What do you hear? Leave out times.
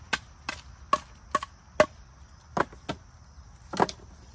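A vehicle passes.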